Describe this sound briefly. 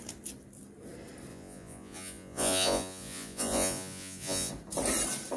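Steel spoon stirring crisp, dry paper-thin poha chivda in a metal kadai.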